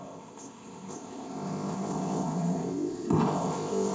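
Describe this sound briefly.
Race car engine accelerating hard out of a hairpin and up through the gears as the car passes close.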